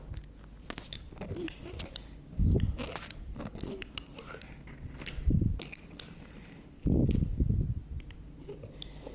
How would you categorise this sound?
Sound effects > Human sounds and actions